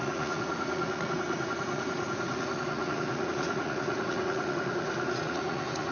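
Steady hum of running fusor lab equipment, with a few steady whining tones over it and one faint click about a second in.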